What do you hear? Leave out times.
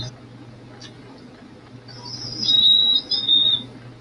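Small-bird calls in two bursts.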